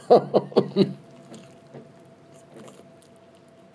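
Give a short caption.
A man biting into and chewing a soft flatbread gyro sandwich close to the microphone.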